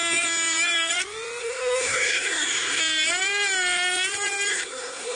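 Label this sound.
rotary tool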